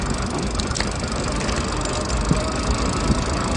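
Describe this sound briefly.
Juiced Scorpion X e-bike with a sidecar riding along at seven to eight miles an hour: a steady rumble of its 20 by 4 fat tyres and the ride, with a few light ticks.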